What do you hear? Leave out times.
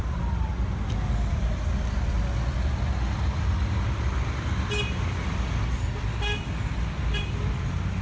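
Volvo B450R double-decker coach's diesel engine pulling away, with a steady low rumble over street traffic.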